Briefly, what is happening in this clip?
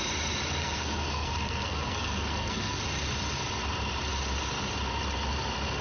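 Motor-driven wood lathe running, a hand chisel cutting into a spinning length of wood being turned into a furniture leg. A steady motor hum runs under the hiss of the cut.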